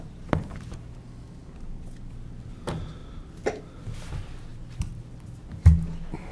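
Papers being handled and passed across a table, with a few light knocks on the tabletop; the loudest is a dull thump about five and a half seconds in.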